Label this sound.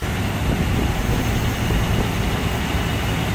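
compressor rack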